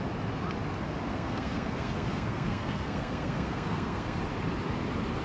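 Ocean surf washing onto the beach, a steady wash of noise, with wind blowing on the microphone.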